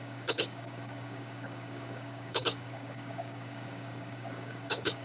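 Computer mouse clicking: three quick double clicks about two seconds apart, over a faint steady hum.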